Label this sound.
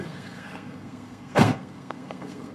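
car door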